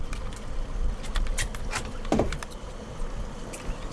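Steady low rumble of wind and boat noise on an offshore fishing boat, broken by a few sharp clicks from the rod and reel as an angler fights a fish. About two seconds in there is a short falling vocal sound.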